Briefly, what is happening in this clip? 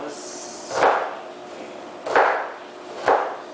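Kitchen knife chopping an onion on a wooden cutting board.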